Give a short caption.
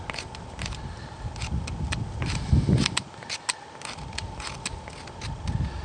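Knife blade scraping a stick of resinous fatwood to raise fine curled shavings for tinder.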